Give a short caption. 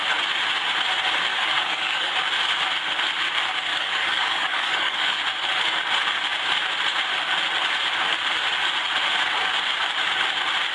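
Lyman Cyclone rotary tumbler running wet. Its drum turns a load of .223 brass cases with stainless steel pin media and water, making a steady, loud rattle of brass and pins tumbling.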